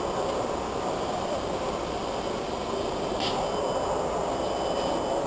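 Vacuum auto loader running steadily, its suction motor drawing plastic granules up through the hoses, with a single sharp click about three seconds in.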